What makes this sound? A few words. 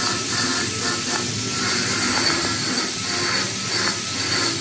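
rubber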